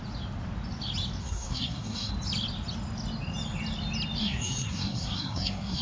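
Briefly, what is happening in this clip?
Small birds chirping busily, many short high calls overlapping, over a steady low rumble.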